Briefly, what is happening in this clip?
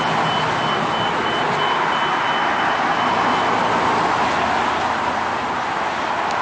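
Street traffic as a New Flyer E40LFR electric trolleybus comes up the road among passing cars.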